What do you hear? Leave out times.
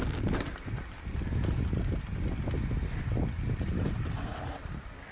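Mountain bike riding down a rocky trail: wind buffets the action camera's microphone in a heavy rumble, over frequent short knocks and rattles from the tyres and bike on the stones.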